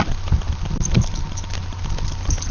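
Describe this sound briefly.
Irregular knocks, bumps and scrapes as a small dog jumps and paws about right against the webcam, over a steady low hum.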